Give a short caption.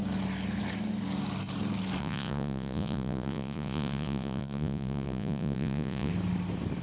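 Twin Pratt & Whitney R-1830 radial engines of C-47A Skytrain transport planes running at full take-off power, a steady propeller drone as the planes roll down the runway and climb away.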